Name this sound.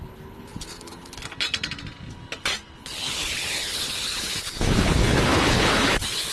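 angle grinder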